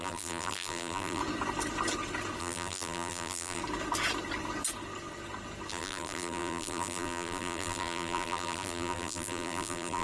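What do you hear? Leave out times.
Close-mouthed eating of crab: wet sucking, smacking and slurping as meat is pulled from the shells, with irregular sharp clicks and snaps scattered throughout. A steady hum runs underneath.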